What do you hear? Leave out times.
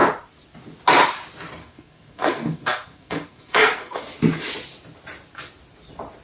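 Plastic toy dollhouse parts being handled and pressed together: an irregular series of sharp clicks, knocks and short scrapes as a window frame is pushed into the house's wall.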